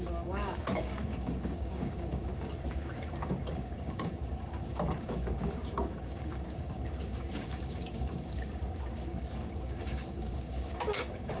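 Tap water running steadily into a plastic basin in a kitchen sink while dishes are washed, with a few clinks of dishes and a stainless steel tumbler.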